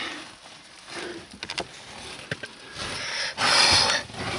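Caver squeezing into a tight lava-tube passage: clothing, helmet and gloves rustling and scraping against rough rock, with a few light clicks near the middle and a loud rough scrape about three and a half seconds in.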